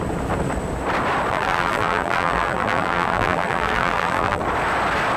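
Wind buffeting the microphone on the open deck of a moving passenger ferry, over the rush of water along the hull. The rushing noise grows louder about half a second in.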